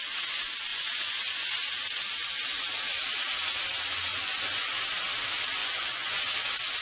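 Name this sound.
frying fish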